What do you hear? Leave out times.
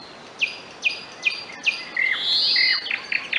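Several songbirds singing in woodland.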